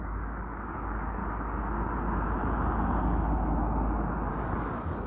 Sound effects > Vehicles
A car passing by in Hervanta, Tampere. Recorded with Samsung phone.